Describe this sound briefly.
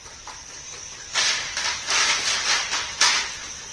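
Servos of a 3D-printed quadruped robot (Dynamixel XM430-W210) walking, with a steady high-pitched whine throughout.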